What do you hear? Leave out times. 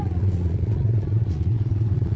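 A small motorcycle engine runs steadily with a low rumble, and distant voices chatter over it.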